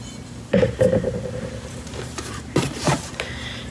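A small figurine set down on a hard surface with one sharp knock and a brief ring, followed by a few light clicks and rustles of objects being handled.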